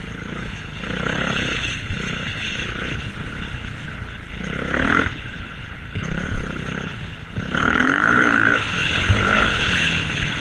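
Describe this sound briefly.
Dirt bike engine running under way on a trail, its pitch rising and falling with the throttle.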